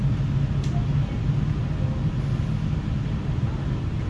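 Steady low hum and rumble inside an electric passenger train rolling along the track, with a single short click about a second in.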